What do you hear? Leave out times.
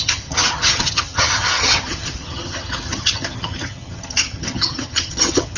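Close-miked chewing of mouthfuls of food.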